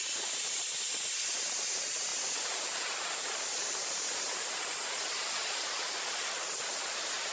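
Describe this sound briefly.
A 15-inch-gauge RH&DR steam locomotive hissing loudly as it vents steam from its open cylinder drain cocks while moving slowly along the platform.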